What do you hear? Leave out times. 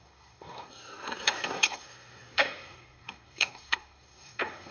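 Ratchet wrench clicking and scraping in short groups of strokes while loosening the power steering fluid pressure switch, the hand-held tool working the 19 mm fitting loose.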